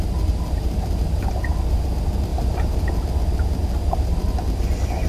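Steady low rumble of wind on the microphone and water around a small boat, with a few faint scattered ticks.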